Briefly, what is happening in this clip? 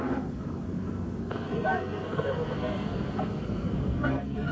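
Location sound under edited footage: indistinct voices over a steady engine-like hum.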